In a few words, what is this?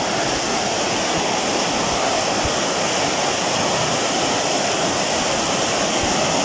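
river rapids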